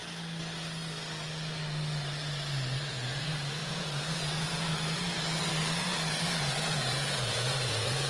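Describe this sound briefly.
Turbocharged diesel engine of a Super Farm pulling tractor at full power dragging a weight-transfer sled, growing louder, its engine speed wavering up and down in the last stretch of the pull.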